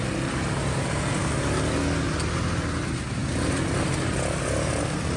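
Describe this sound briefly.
ATV engine running steadily as it is ridden, its pitch rising and falling a little with the throttle.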